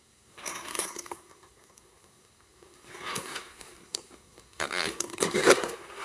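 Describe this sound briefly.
Slime topped with foam beads and sprinkles crunching and crackling as plastic toys are pressed into it and lifted away.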